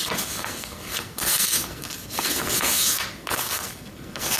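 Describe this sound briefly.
Pages and tucked-in cards of a handmade paper junk journal being turned and handled: irregular rustling and swishing of paper, some strokes sharper and louder than others.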